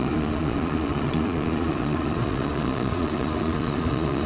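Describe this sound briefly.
ICP Comfortmaker gas furnace running in low fire: a steady rushing noise from the lit burners and the furnace's fans.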